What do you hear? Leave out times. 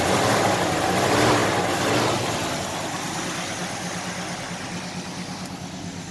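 1969 Chevrolet Impala's V8 engine running at idle.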